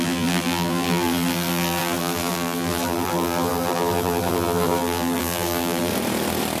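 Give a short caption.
Dirt-track race car engines running hard at racing speed as the cars lap the oval, a continuous loud engine note that swells briefly as cars pass closer.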